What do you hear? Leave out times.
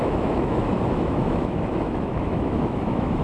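1985 Porsche 911's air-cooled flat-six running at track speed under a loud, steady rush of wind on the microphone.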